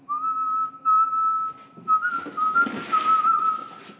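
A high whistle held at nearly one pitch with a slight waver, breaking off twice in the first two seconds. A rush of hiss joins it in the second half and fades out with it near the end.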